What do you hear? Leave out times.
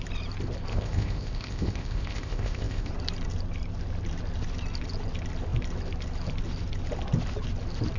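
Water splashing and trickling against a small boat's hull while a conventional trolling reel is cranked in against a hooked fish, with many light clicks and a low steady hum underneath.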